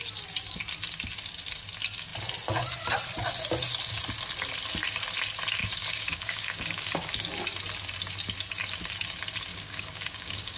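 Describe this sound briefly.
Chopped garlic.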